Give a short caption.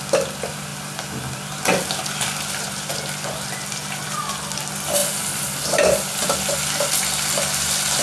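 Chopped onions and ginger sizzling as they fry in a pan.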